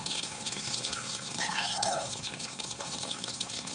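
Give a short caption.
Masala-coated fish pieces deep-frying in hot ghee in an iron kadhai: a steady crackling sizzle.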